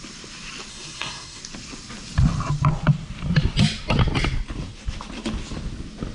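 Camera handling noise: the camera is gripped and moved, giving a run of knocks, clicks and rubbing about two seconds in that lasts about two seconds, with a few faint clicks before it.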